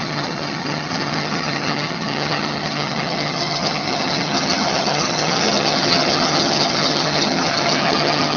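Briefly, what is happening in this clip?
Tracked combine harvester working through ripe paddy. Its turbocharged Kirloskar 4R1040 diesel engine runs steadily under load, mixed with a dense mechanical rattle from the machine at work.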